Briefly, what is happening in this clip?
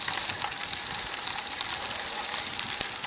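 Bicycle tyres rolling over a crushed-stone trail: a steady gritty crackle and hiss that swells and fades, with a few sharp ticks from loose stones.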